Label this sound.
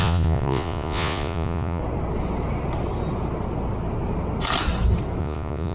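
camera shutter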